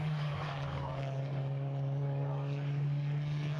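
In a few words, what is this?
race car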